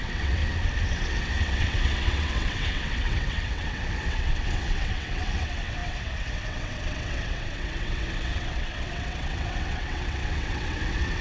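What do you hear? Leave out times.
Onboard sound of a rental go-kart's engine at racing speed, its pitch rising and falling again and again as the driver accelerates and lifts around the lap, over a steady low rumble.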